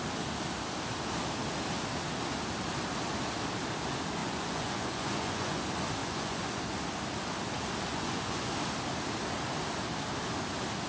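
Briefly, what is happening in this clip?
River in flood, its muddy water rushing past in churning rapids: a steady, loud rush of water that does not change.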